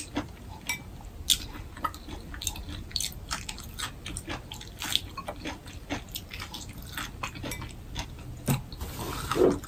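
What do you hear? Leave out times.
Close-up, faint chewing and biting of sautéed shishito peppers: many small wet mouth clicks and crunches.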